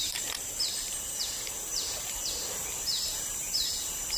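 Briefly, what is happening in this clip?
Tropical forest ambience: a steady high insect drone.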